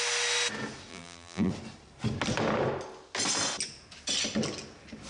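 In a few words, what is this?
router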